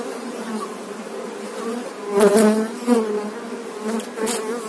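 Honeybees buzzing over an opened hive in a steady hum, with a few sharp knocks of a metal hive tool against the wooden frames, the loudest about halfway through.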